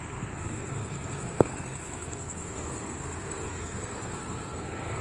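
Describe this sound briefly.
Distant approaching freight train: a steady low rumble from its locomotives.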